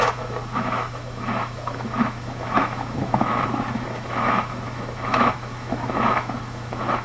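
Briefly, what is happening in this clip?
Biting and chewing a Lay's Stax potato crisp.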